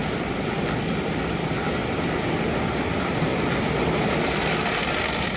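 Istobal M12+ rollover car wash in its shampoo wash: the rotating CarLite wash brushes scrub the car over the running machine, a steady wash noise with a faint, quick, regular ticking.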